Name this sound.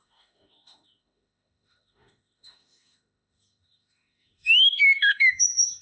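thrush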